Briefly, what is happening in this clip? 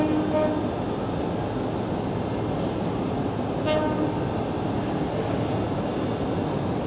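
A train horn blows four single-pitched blasts, the first the longest and the third brief, over the steady noise of trains standing at a station, with a high steady whine throughout.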